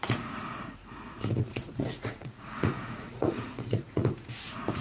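Cardstock being handled and folded by hand along its scored lines: soft paper rustling with several light taps and clicks against the table.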